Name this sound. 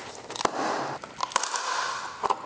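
track saw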